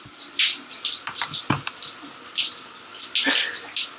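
Water splashing and dripping in a tiled shower stall during a large dog's shower, coming in short, irregular hissy bursts.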